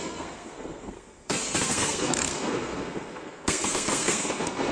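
Aerial fireworks display: shells bursting with sharp bangs, one about one and a half seconds in and a quick run of several more toward the end. A dense crackling rattle carries on between the bangs.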